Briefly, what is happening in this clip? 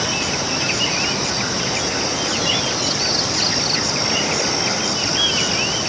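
Tropical forest ambience.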